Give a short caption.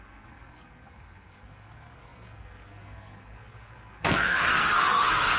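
Car engine approaching under faint road noise.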